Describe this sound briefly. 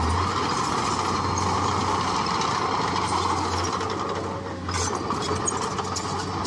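Heavy diesel earthmoving machinery running continuously as it works the soil.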